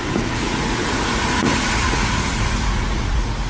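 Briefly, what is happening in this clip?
A few faint small clicks and taps of a dowel and pliers working a photo-etched brass part on a silicone mat.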